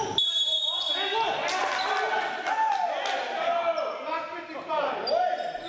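Basketball bouncing on a hardwood gym floor during play, with indistinct voices echoing in the large gym.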